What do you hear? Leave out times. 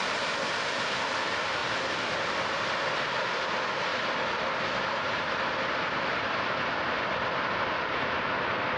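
Boeing 787-9 jet airliner on its landing rollout.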